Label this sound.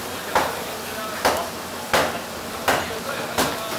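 kitchen knocks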